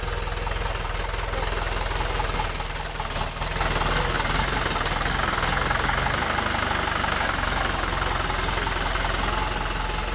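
Mahindra 575 DI tractor's four-cylinder diesel engine running steadily, getting a little louder about three and a half seconds in.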